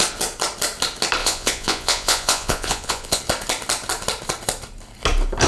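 Tarot cards being shuffled by hand: a fast, even run of light card slaps, about eight a second, that stops about four and a half seconds in, followed by a louder rustle of the cards near the end.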